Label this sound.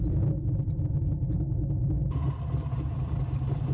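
race car engine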